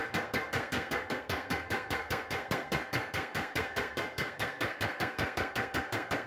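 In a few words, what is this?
power hammer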